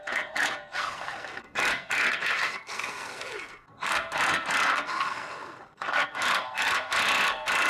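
DeWalt cordless power tool run in repeated bursts of a second or two with short pauses, backing out the clutch pressure plate bolts.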